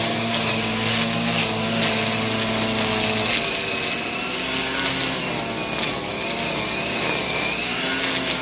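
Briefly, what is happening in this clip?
Small petrol engines of grass-cutting machines running.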